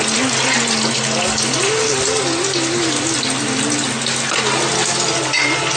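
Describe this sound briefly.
Battered pieces deep-frying in hot oil in a pot, sizzling steadily.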